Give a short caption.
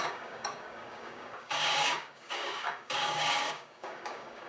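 A file scraping back and forth across a wooden hammer handle clamped in a vise: about seven scratchy strokes of uneven length.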